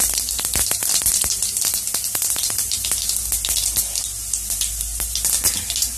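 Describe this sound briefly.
Hot oil sizzling in a nonstick pan as urad dal and mustard seeds fry for a tempering, with many small crackles and pops throughout.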